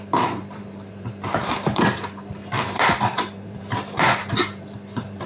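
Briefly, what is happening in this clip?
Kitchen knife chopping carrots on a bamboo cutting board: irregular, noisy sharp knocks in quick runs, with short pauses between runs.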